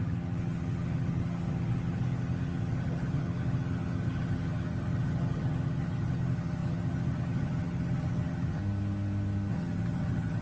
hum of electrical substation, Severodvinsk, Russia - hum of electrical substation
Hum of electrical substation.
Recorded on Zoom H4n.
Гул электроподстанции.
Arkhangelsk Oblast, Russia